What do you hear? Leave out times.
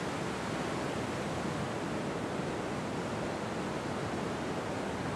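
Ocean surf.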